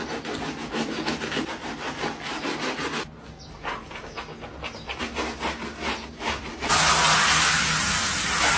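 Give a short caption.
Wet rubbing and scrubbing of a silicone bath brush working shampoo lather into a dog's wet coat, a dense run of quick strokes.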